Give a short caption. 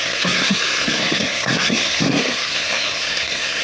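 Chicken pieces frying in a metal pot with a steady sizzle.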